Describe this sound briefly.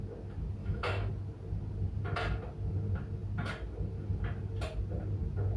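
Miele W1 front-loading washing machine's drum tumbling a load of laundry.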